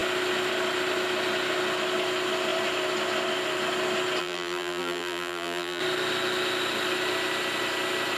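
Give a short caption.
Vertical milling machine running.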